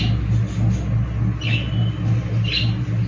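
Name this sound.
parrot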